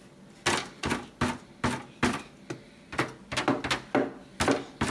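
Paint-covered balloons being dabbed and thumped against paper masks on a table: a quick run of soft thumps, about two to three a second, growing louder toward the end.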